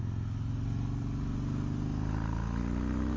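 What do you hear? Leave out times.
Harley-Davidson Dyna's Twin Cam V-twin engine pulling under acceleration.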